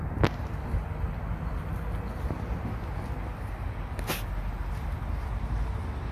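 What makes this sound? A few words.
outdoor ambience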